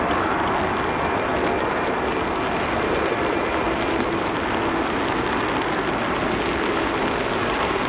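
Jet airliners' turbofan engines running steadily at taxi power: a continuous rumble and hiss with a faint whine, unchanging throughout.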